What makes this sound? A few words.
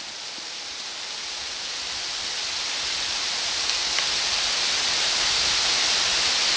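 rain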